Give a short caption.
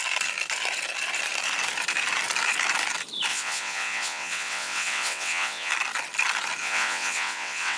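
Stainless steel hand-crank coffee grinder: a few light metal clicks.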